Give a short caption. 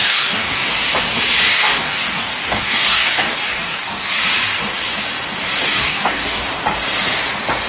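Steam locomotive starting a passenger train.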